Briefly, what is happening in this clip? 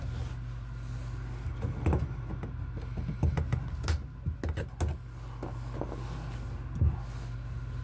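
Stripped copper wires handled inside a steel junction box: scattered clicks, taps and scraping as the twisted wires are pulled apart and rub against the metal box, over a steady low hum.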